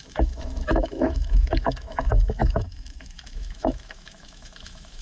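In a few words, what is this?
speargun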